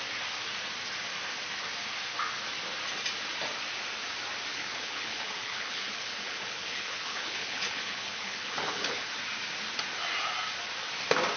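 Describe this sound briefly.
Pancake batter frying in a buttered nonstick pan, a steady soft sizzle.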